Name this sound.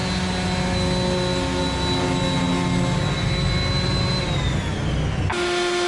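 power tool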